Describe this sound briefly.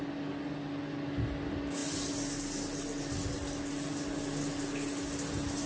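Shower water running and spraying onto the tiles.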